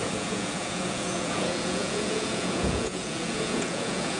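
Steady rushing background noise of a factory workroom, like ventilation or running machinery, with a brief low bump about three seconds in.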